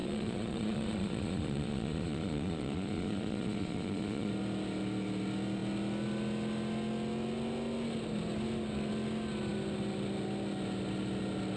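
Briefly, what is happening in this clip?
Dirt-track race car engine heard from inside the cockpit, running hard, its pitch easing off and climbing back again a few times as the car laps the track.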